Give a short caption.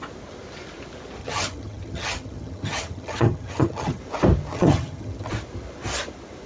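Paintbrush scrubbing acrylic paint onto a large stretched canvas in quick, irregular strokes, in short flurries with pauses between.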